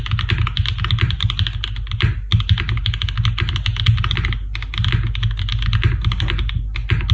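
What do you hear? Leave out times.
Continuous fast typing on a 60% mechanical keyboard: 43Studio OP Black switches lubed with a 205g0/105 mix, in a Go60 case with a carbon fibre plate and no foam, under Cherry G80-1800 doubleshot keycaps. A dense stream of keystroke clacks.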